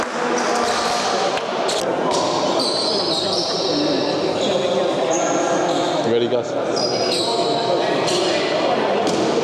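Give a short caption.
Echoing sports-hall sound of a basketball game: indistinct players' voices and calls, with a basketball bouncing on the court floor.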